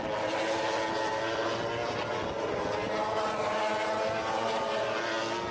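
Racing motorcycle engines running at high revs, several bikes heard at once as overlapping engine notes that rise a little near the end.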